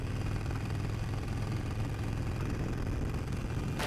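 Cruiser motorcycle's engine running at road speed, a steady low rumble. About four seconds in, a loud rush of wind noise hits the microphone, with a thin whine over it.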